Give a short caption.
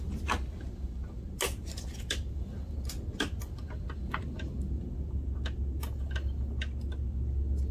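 Irregular small clicks and taps from handling a projector's plastic top cover and fitting a flat ribbon cable into its board connector.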